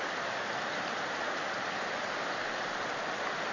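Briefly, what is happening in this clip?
Shilabati River in flood, rushing and churning over rocky rapids: a steady, even rush of turbulent water.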